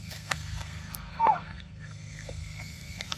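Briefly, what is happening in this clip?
Young macaque biting and chewing ripe papaya close to the microphone: a run of short wet smacks and clicks.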